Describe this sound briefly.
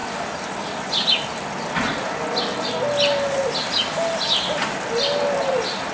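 Wild birds chirping.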